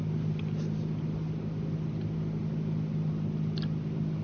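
Steady low machine hum of the room's equipment, with a few faint clicks.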